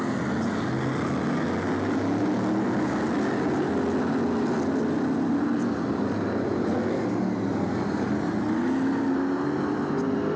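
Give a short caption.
Several BriSCA F1 stock cars' V8 engines racing together, their pitch rising and falling over and over as the drivers accelerate and lift for the corners.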